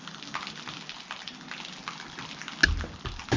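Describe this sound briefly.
Cheap electric pressure washer spraying through a generic foam cannon.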